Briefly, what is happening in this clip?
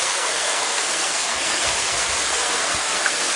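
Shallow hot-spring runoff trickling over rocks: a faint, steady rush of water.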